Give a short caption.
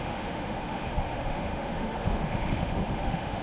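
Duck pieces deep-frying in a wok of oil over a gas burner.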